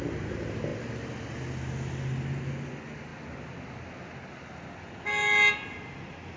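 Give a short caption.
Street traffic: a motor vehicle passes close.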